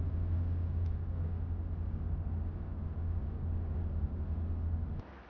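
Steady low rumble of a car's engine and tyres heard from inside the cabin while driving on a highway. It cuts off suddenly near the end, giving way to quieter open-air noise.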